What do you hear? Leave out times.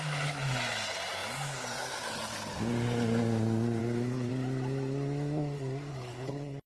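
Rally car's engine on a special stage.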